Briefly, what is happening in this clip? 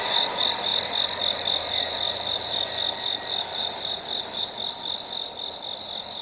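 The Shiki-shima luxury sleeper train running on its diesel generators as a diesel-electric train as it passes and pulls away.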